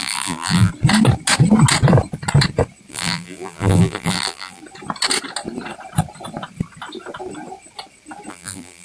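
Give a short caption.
Handling noise from cables and connectors being hooked up to a power amplifier.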